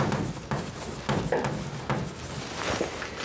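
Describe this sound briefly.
Chalk writing on a blackboard: a quick, irregular run of taps and short scratches as the chalk forms the letters.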